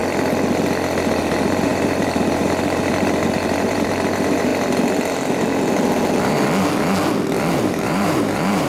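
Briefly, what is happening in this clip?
Turnigy TP31-T 31cc twin-cylinder two-stroke gas engine running steadily and turning a wooden propeller.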